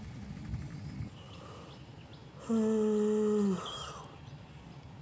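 A man's voice: one drawn-out vocal sound at a steady pitch, about a second long, starting about two and a half seconds in and falling in pitch as it ends. Faint outdoor background noise with a low rumble fills the rest.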